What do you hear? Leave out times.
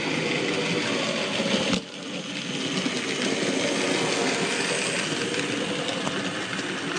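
Model railway train running along the track, heard close up as a steady rolling noise of wheels and motor with small irregular clicks.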